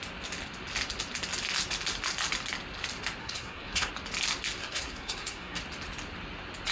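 Foil trading-card pack wrapper crinkling and crackling as it is handled and torn open, in several short bursts.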